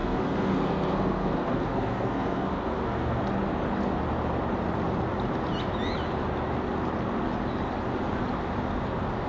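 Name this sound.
traffic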